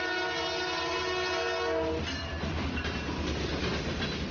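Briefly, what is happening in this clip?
Diesel locomotive rumbling past close by.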